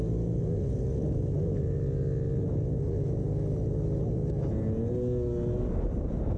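Motorbike and scooter engines running under load while riding up a steep incline. The engine note wavers up and down with the throttle over a steady low drone.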